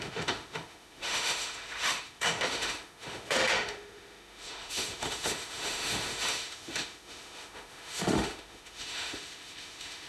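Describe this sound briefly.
Things being handled and shifted about at a cluttered garage workbench: irregular clunks, knocks and rustling, with a few sharp louder knocks.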